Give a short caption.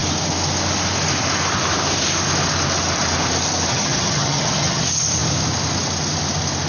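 Rice combine harvester's engine and threshing machinery running steadily as it cuts standing ripe paddy, with a few brief clicks.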